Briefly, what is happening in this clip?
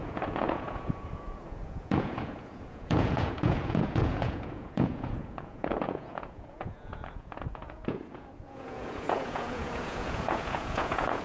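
Aerial fireworks shells bursting in a series of sharp bangs and crackles.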